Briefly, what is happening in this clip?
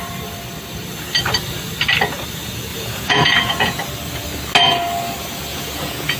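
A hammer striking a steel bar held against a truck's brake drum and wheel hub.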